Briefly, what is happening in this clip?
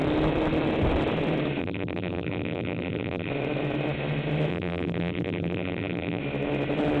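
A tricopter's electric motors and propellers running, heard close up from its on-board camera: a steady buzz whose pitch drifts slightly up and down.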